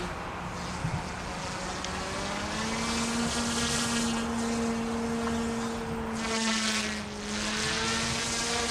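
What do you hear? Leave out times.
OMPHOBBY M2 micro RC helicopter's direct-drive electric main and tail rotor motors running in flight, a steady whine.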